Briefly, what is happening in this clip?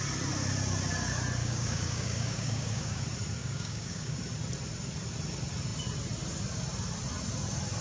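Outdoor background noise.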